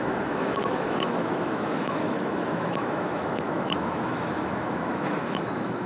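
Steady city street background noise with about eight sharp, irregular clicks or taps scattered through it.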